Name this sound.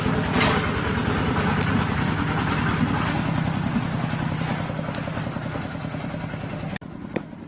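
vehicle engine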